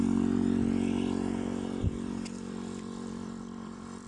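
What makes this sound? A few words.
motorcycle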